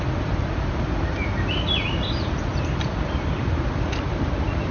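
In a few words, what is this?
bird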